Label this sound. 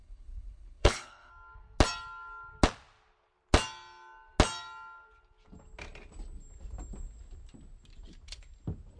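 gunshot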